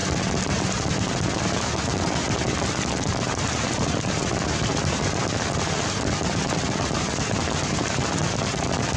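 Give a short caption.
Steady rain falling: an even, unbroken hiss that holds at the same level throughout.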